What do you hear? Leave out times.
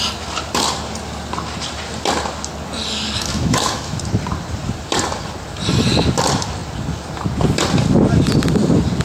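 A tennis rally.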